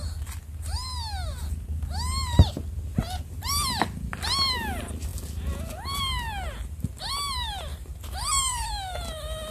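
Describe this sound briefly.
Newborn kittens mewing while nursing.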